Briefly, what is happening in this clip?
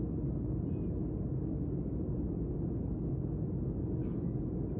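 Steady cabin noise of a Boeing 737-800 in flight, heard inside the cabin at a window seat: a constant low drone of the CFM56-7B turbofan engines and rushing airflow.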